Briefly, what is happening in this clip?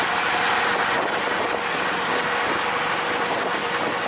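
Auto-rickshaw running along a street, its small engine droning steadily with road and traffic noise, heard from inside the open passenger cab.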